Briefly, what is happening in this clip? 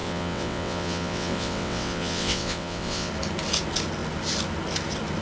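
Origami paper rustling and crinkling in short scratchy rustles as fingers make inside reverse folds and press the creases, over a steady background hiss.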